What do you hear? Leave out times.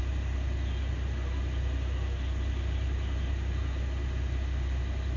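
Steady low diesel rumble of a Cat 6020B hydraulic mining shovel working and a large haul truck standing beside it as it is loaded.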